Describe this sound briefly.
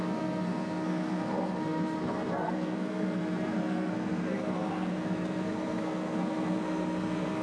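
Steady machinery hum from a submersible, a constant noise with several unchanging low and mid tones that neither starts, stops nor changes pitch.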